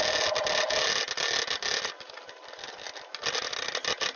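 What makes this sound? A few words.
sandpaper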